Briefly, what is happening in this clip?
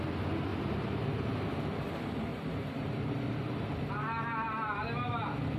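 Minibus engine running and road noise heard from inside the cabin as it drives through traffic: a steady low drone with shifting engine hum.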